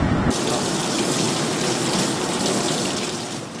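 Water running from a tap onto hands being rinsed, cutting in suddenly about half a second in after a low rumble and easing slightly near the end.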